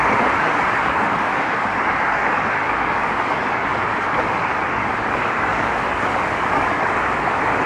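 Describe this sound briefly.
Steady traffic noise from a continuous stream of cars on a road, an even hum in which no single vehicle stands out.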